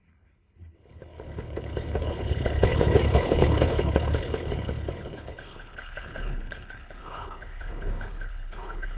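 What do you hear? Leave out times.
Two-stroke paramotor engine (Fly Products Eclipse with Moster motor) running on the ground.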